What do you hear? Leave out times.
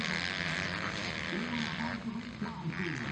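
Several MX2 motocross bikes racing through a dirt turn, their engines revving hard with the pitch rising and falling as the riders work the throttle.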